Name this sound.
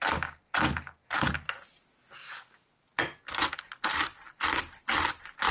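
knife chopping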